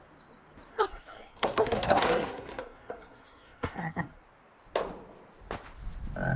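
Short frog-like croaks, several in a row, with a scuffing rush of sand as a body slides into the sand pit about one and a half seconds in.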